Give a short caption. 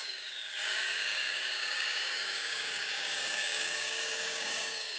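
Servonaut sound module in an RC Volvo A60H dumper playing a raspy diesel-engine sound through its small speaker as the truck drives.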